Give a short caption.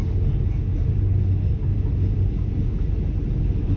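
Steady low rumble of a passenger train running along the line, heard from inside a carriage, with a few faint clicks.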